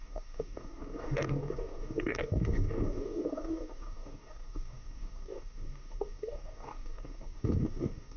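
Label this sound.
underwater water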